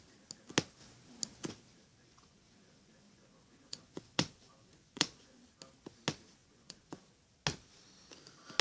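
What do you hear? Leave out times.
Punch needle (aguja mágica) piercing fabric stretched taut in an embroidery hoop as it lays an outline of metallic thread.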